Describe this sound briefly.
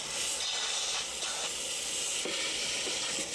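Garden-hose sprayer jetting water against the underside of a lawn tractor's mower deck.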